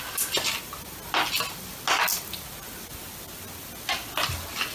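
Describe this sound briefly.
A spoon clicking and scraping against a plastic bowl as thickening PVA slime is stirred: faint, irregular taps.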